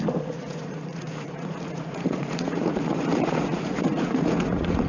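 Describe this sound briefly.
A Onewheel XR electric board rolls fast over a trail of dry fallen leaves, with scattered crackles from the leaves and a faint steady hum.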